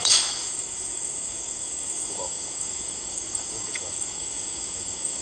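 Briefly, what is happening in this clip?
A golf tee shot.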